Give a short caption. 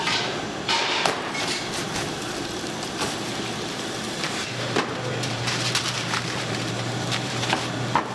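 Oak firewood cracking and knocking.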